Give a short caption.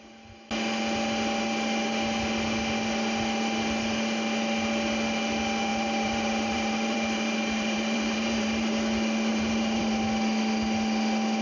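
Ninja Creami running its ice cream program.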